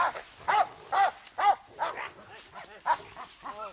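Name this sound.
dog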